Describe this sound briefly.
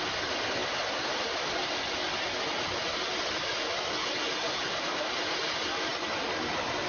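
Four-spindle CNC router (STYLECNC S1-IV-2) running, its spindles cutting grooves into a wood panel: a steady, loud whine and cutting noise that holds an even level.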